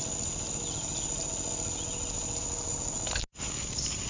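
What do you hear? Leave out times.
Insects chirring in a steady, even high whine over a low background rumble.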